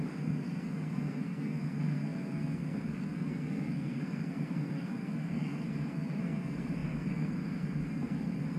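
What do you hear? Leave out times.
Steady low hum of a streetcar standing at a stop, heard from inside the car.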